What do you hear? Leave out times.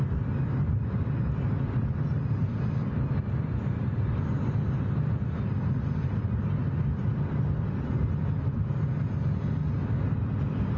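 Car driving at a steady speed: a loud, steady, low drone of road and engine noise.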